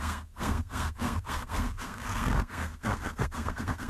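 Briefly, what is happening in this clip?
Fingertips and nails scratching a foam microphone windscreen right on the mic: a rough, close rustling scratch with a low rumble.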